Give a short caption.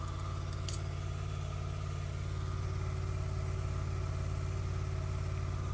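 Honda VFR800 VTEC's V4 engine idling steadily as it warms up after a cold start.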